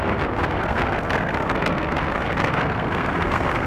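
Steady rushing wind noise buffeting the microphone, even throughout, with no bangs or other distinct events.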